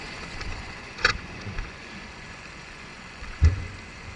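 Steady low hum of a go-kart pit area, with a sharp clack a little over a second in and a heavy, deep thump about three and a half seconds in as the kart's driver climbs out.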